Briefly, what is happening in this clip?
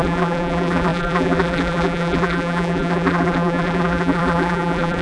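Steady rush of wind and road noise from a sport bike at highway cruising speed, with the 2009 Honda CBR600RR's inline-four engine holding an even note underneath.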